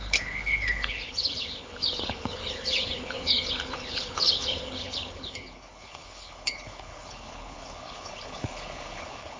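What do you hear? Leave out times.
Teaspoons clinking against glass jam dishes and porcelain mugs, with small birds chirping.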